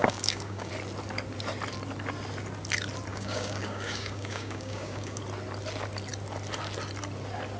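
Bare fingers mixing rice with sambal on a banana leaf: soft, wet squishing and rustling with scattered small clicks. There is one sharp click about a third of half a second in, and a steady low hum underneath.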